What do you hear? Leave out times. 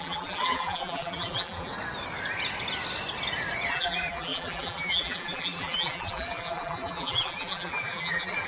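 Many birds chirping and singing over a steady rush of falling water, with a few lower whistled notes now and then.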